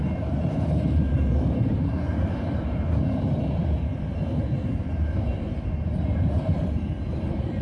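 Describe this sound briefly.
Slow train rolling past.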